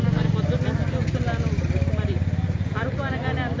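A motor vehicle's engine running close by under a woman's speech, its low, fast-pulsing hum loudest at first and fading away after about three seconds.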